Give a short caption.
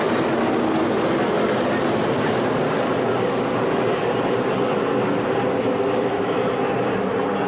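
A pack of NASCAR stock-car V8 engines racing around the track.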